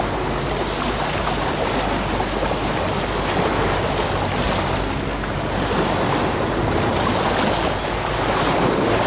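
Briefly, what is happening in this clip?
Small waves, most likely a passing boat's wake, washing against a rock revetment at the river's edge.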